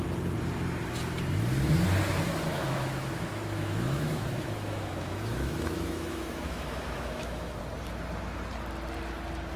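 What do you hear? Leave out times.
2010 Chevrolet Camaro SS's 6.2-litre V8 idling through an X-pipe with the mid resonators and rear mufflers deleted (stock catalytic converters kept), blipped several times so the exhaust note sweeps up and falls back.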